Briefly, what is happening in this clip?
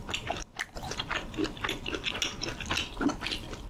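Close-miked chewing of crispy fried mozzarella cheese balls: a steady run of crunchy bites and sticky chewing with many small crunches and clicks.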